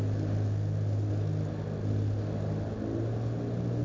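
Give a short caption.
An engine drones steadily at a low pitch.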